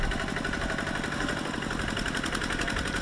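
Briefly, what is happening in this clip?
Two-wheel walking tractor's single-cylinder diesel engine chugging steadily as it pulls a loaded trailer through mud.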